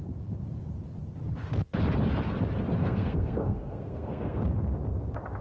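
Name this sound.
shelling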